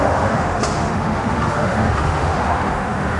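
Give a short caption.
Steady outdoor background noise.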